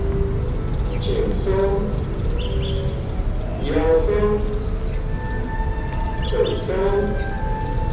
朝陽森林公園, Taoyuan Dist., Taoyuan City - in the Park
in the Park, traffic sound, birds sound, Many elderly people are doing aerobics
Taoyuan City, Taoyuan District, 民生路422巷30號, 27 July 2017